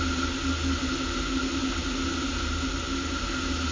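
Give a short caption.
Heavy rainstorm: a steady hiss of downpour with a low, fluctuating rumble of wind on the microphone.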